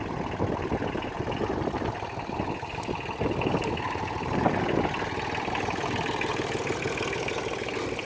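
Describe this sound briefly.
Compact tractor engine running steadily, slowly getting quieter.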